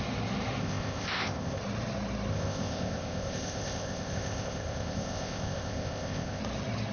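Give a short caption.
Eel sizzling on a charcoal grill grate over a steady low hum.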